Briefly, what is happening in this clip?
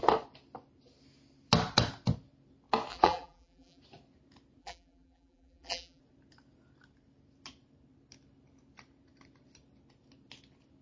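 An egg tapped against a bowl and its shell slowly broken apart by hand.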